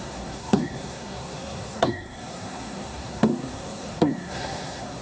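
A hammer tapping a metal flange clamped in a lathe's four-jaw chuck, six sharp strikes at uneven intervals over a steady machine-shop hum. Each tap nudges the part in the jaws to bring its runout on the dial indicator into tolerance.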